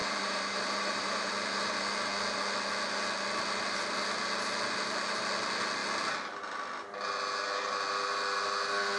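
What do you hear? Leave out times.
Electric motor newly mounted on a Holbrook B9 lathe, running steadily with a hum and buzz and driving through a belt set to slip. The noise is partly electrical and partly the unsprung motor plate vibrating and buzzing.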